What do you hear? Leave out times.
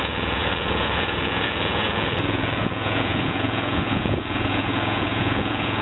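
Kohler 6.5 HP single-cylinder petrol engine of a kerbing machine running steadily while the machine extrudes concrete kerb, with a few brief dips in the sound.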